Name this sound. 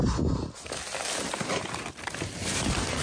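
plastic bag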